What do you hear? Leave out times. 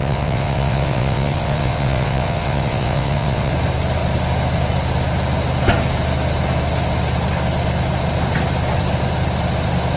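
Old tracked excavator's diesel engine running steadily.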